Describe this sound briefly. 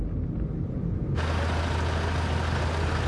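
Muffled low rumble of a vehicle on the move.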